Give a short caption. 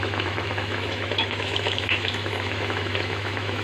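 Vadas frying in mustard oil in an iron kadhai.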